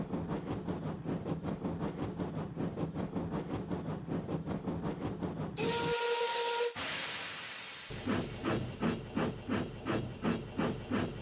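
Steam locomotive chuffing in an even beat of about four to five a second, then a single whistle blast of about a second halfway through, followed by a rush of steam. It then chuffs off again slowly, at about two beats a second, picking up a little.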